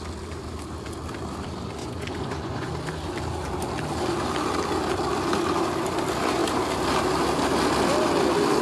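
Plastic wheels of a child's ride-on toy rolling over rough concrete, a steady grinding noise that grows louder as it comes closer, with scattered small clicks.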